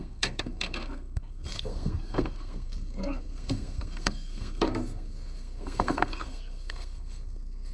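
Scattered knocks, clicks and rustles: a freshly landed crappie flops in a landing net on a kayak while hands handle the net, fish and lure. A few brief breathy voice sounds come in between.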